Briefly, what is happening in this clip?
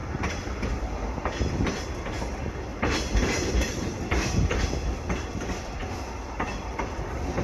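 Caboose wheels rolling over old jointed track.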